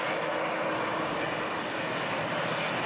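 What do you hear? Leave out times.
Boeing 737's turbofan engines running steadily at idle thrust as the airliner taxis: an even jet hiss with a faint low hum underneath.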